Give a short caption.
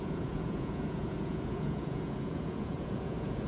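Robinson R44 Raven II helicopter in flight, heard inside the cabin: its six-cylinder Lycoming piston engine and rotors running with a loud, steady noise.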